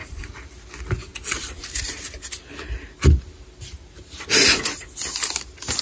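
Trading cards and foil card packs being handled on a table: faint shuffling and clicks, one sharp thump a little over three seconds in, and a louder rustle of a foil pack wrapper near five seconds.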